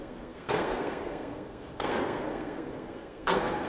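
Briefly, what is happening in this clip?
Tennis rally on an indoor court.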